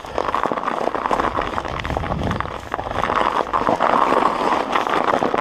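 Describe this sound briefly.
Mountain bike tyres rolling and crunching over packed snow, with a steady crackle of fine clicks.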